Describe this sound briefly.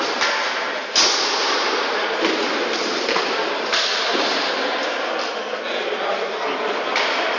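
Rattan swords striking shields and armour in armoured sparring.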